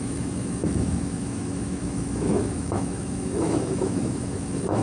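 Bare metal 18650 lithium-ion cell handled in the fingers and laid on a tabletop: three light knocks of the metal can against the surface, the last and loudest near the end, with soft rustling from the hands between them.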